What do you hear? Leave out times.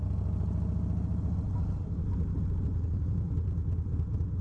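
Harley-Davidson Low Rider S V-twin engine running under way at road speed, heard from on the bike.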